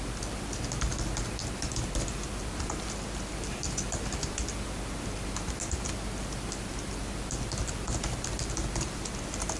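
Typing on a computer keyboard: runs of quick keystrokes with short pauses between them.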